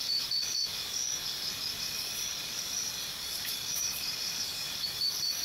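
Crickets chirping faintly in an even pulsing rhythm, about five chirps a second. The loudest one falls silent about half a second in and starts again shortly before the end, while fainter chirping goes on underneath.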